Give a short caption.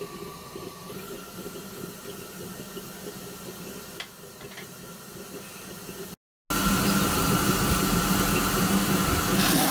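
Steady hiss of a miniature steam locomotive being fired on a butane gas burner.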